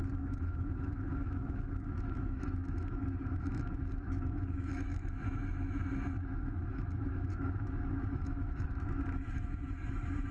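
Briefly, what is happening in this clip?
Steady wind buffeting and tyre rumble picked up by a rear-facing action camera mounted on a road bike rolling along an asphalt road, with a faint high hiss that comes and goes.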